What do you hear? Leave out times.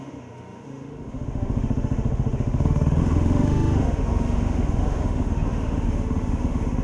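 Dirt-bike engines running.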